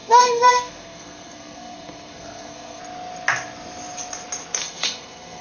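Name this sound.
kitten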